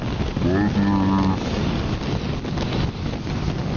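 Wind buffeting a helmet-mounted microphone on a moving motorcycle, over a low engine and road rumble. A short pitched tone that rises and then holds briefly sounds about half a second in.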